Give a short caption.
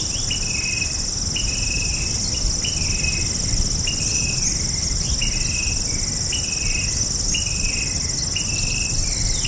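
Daytime insect chorus of cicadas and crickets: a steady high shrill drone.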